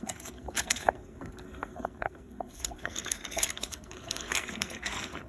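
Clear plastic zip-top bag crinkling as it is handled, a run of small irregular crackles and clicks.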